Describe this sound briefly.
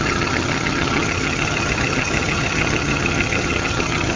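A VW T4's 2.4-litre AAB five-cylinder diesel engine idling steadily.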